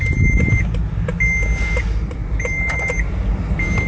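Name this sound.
car chime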